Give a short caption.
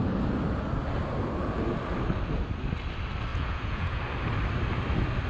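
Wind rushing over the microphone and road rumble from an electric scooter riding on city streets. The sound jumps abruptly a few times.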